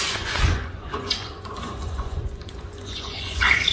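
A flat screwdriver working loose the screw plug on the face of a Wester circulation pump, with a little water dripping and trickling from the plug as it opens. A louder burst of splashing noise comes near the end.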